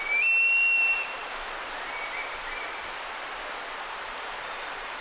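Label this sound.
eagle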